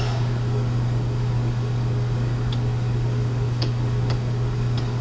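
Steady low electrical hum on the microphone, with a few faint sharp mouse clicks in the second half as the next page of notes is clicked to.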